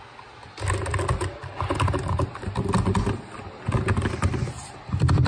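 Lubed Razer Huntsman Mini keyboard being typed on in fast runs of keystrokes, starting about half a second in, with a louder flurry near the end.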